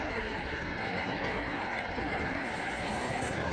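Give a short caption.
Electric multiple-unit passenger train passing close by at speed: a steady rush of wheels on the rails, with faint high tones that slowly fall in pitch.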